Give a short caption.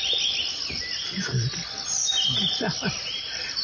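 Forest ambience: many birds chirping and calling over a steady high insect drone.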